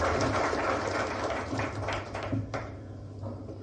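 Audience applauding in a hall, the clapping dying away about three seconds in.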